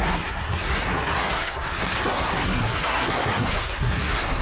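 Water splashing and sloshing as a person and a dog wade and run through shallow floodwater, with wind rumbling on the microphone.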